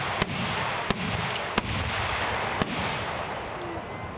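Aerial fireworks shells bursting: about four sharp bangs, irregularly spaced, over a steady dense noise.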